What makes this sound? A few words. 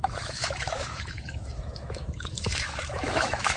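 footsteps in mud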